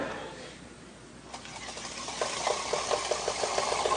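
Small demonstration water wheel driven by a jet of tap water. Spray hiss starts about one and a half seconds in, then the wheel spins up with a rapid, regular ticking of about seven strokes a second as it turns.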